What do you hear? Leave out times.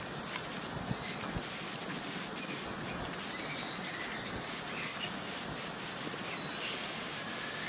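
Birds chirping over soft outdoor background noise.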